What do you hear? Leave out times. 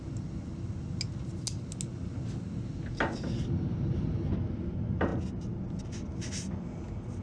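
Irregular sharp metallic clicks and clanks of a hose clamp being fitted onto a hose at a washing machine's water valve, over a steady low rumble.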